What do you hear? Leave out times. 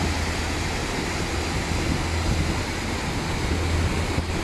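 Steady rush of falling water from Dynjandi waterfall and its lower cascades, with wind buffeting the microphone.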